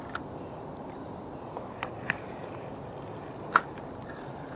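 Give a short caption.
A few sharp clicks and taps from handling a spinning rod and reel.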